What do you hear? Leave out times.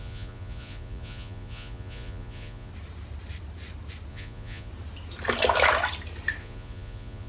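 Double-edge safety razor (Merkur Futur with a Feather blade) scraping through lathered stubble across the grain: runs of quick, crisp crackling strokes as the whiskers are cut.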